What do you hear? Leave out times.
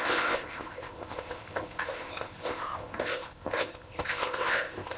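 Irregular clinks and knocks of pots, dishes and metal utensils being handled.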